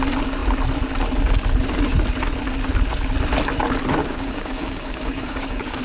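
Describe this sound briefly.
Orbea Occam TR full-suspension mountain bike riding down a dirt trail: low rumble of the tyres on the ground, frequent sharp knocks and rattles from the bike over bumps, and a steady buzz underneath.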